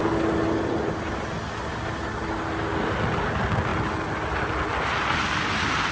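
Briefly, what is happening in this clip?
Powered paraglider's rear-mounted engine and propeller running steadily in flight, with its pitch drifting a little.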